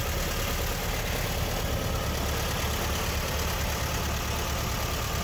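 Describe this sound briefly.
Classic Volkswagen Beetles' air-cooled flat-four engines running as the cars drive past at low speed.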